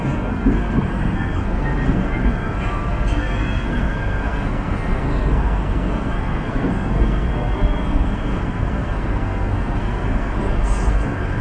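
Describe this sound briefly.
Cabin running noise of a KTM Class 92 electric multiple unit under way.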